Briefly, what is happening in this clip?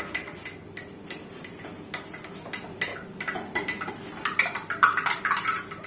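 A metal spoon clinking rapidly against the inside of a drinking glass as it stirs starch into water.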